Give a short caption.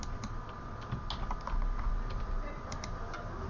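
Computer keyboard keys clicking irregularly, a few at a time with short pauses, over a faint steady hum.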